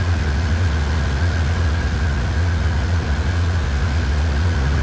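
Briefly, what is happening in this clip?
Light aircraft's piston engine and propeller droning steadily, heard inside the cabin in flight on the approach to land.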